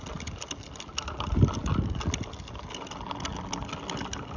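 Child's bicycle rolling along a paved path, its rear freewheel giving a light, rapid, uneven ticking, with a few low thuds about one and a half seconds in.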